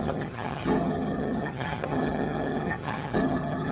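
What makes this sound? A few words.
dog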